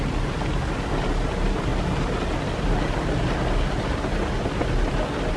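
Car cabin noise in the rain: a steady low rumble from the running car with an even hiss of rain on the glass and body.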